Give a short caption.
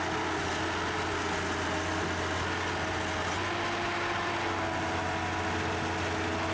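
Diesel engine of a Komatsu D31P crawler dozer running steadily under work, its pitch drifting slightly up and down.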